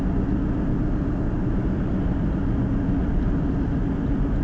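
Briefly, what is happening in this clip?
A car's engine and tyre noise heard from inside the cabin while driving, a steady low drone.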